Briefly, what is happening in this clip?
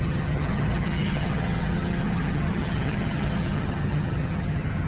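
2014 Nissan Micra driving on the road.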